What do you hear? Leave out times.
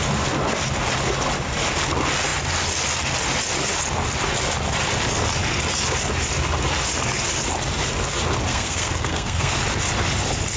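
Young bulls chewing and tearing mouthfuls of fresh elephant grass close to the microphone: a steady run of crunching and rustling of the grass stalks.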